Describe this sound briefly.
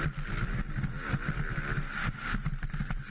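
Motocross bike engine revving hard, its pitch climbing and dropping again and again as the rider races and shifts through gears, heard from the rider's helmet with wind buffeting the microphone.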